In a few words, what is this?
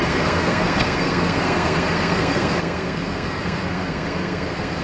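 engine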